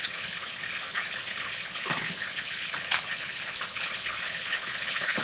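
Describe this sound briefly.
Steady hiss of a pot of water simmering on a gas stove, with a bowl of sauce heating in it as a water bath.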